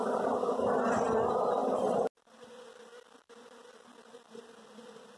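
A colony of Apis honeybees buzzing, a dense steady hum that is loud at first, then drops suddenly to a faint buzz about two seconds in.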